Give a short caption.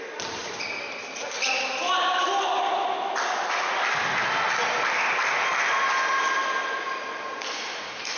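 Table tennis rallies: a celluloid-type ball clicking off the bats and bouncing on the table in quick series of sharp taps, echoing in a large sports hall.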